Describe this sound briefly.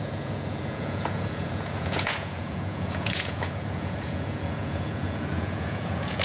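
Four-wheel drive's engine running under load through mud.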